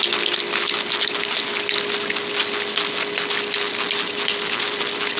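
Opossum chewing its food close to the microphone: a run of faint, irregular wet clicks, several a second, over a steady low hum.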